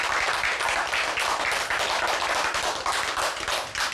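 Audience clapping: a dense run of quick, uneven claps.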